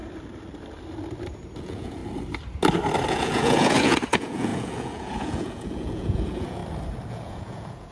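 Skateboard wheels rolling on concrete and building up. About two and a half seconds in, a sudden loud scrape of the trucks grinding along a skate ledge lasts about a second and a half and ends with a click, then the board rolls on and fades.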